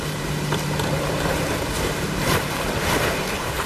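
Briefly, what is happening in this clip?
Wind buffeting the microphone in irregular low thumps.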